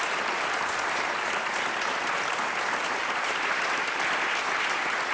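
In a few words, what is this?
applause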